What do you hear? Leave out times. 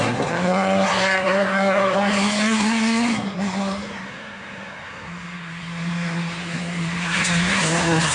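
Rally cars passing one after another at full throttle, among them a Mitsubishi Lancer Evolution and a Peugeot 106: engines revving hard through gear changes.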